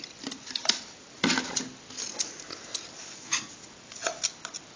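Irregular light clicks and scrapes of a plastic bottle and a small metal spatula against a small plastic pot, as isopropanol is shaken in and stirred into Solar Flux powder to make a paste.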